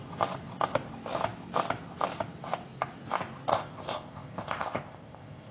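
Kitchen knife slicing a red onion on a wooden chopping board: a steady run of knocks, about two to three a second, as each cut goes through to the board. The sound stops abruptly near the end.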